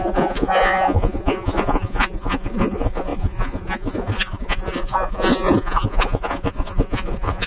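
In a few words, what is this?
noodle slurping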